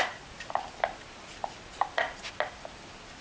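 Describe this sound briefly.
Dog puzzle toy's black sliding lids and wooden board clicking and knocking as a Shiba Inu noses and paws at them: a string of sharp clicks.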